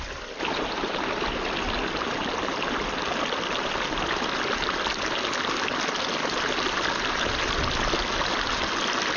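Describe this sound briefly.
Steady rushing of water flowing along a canal.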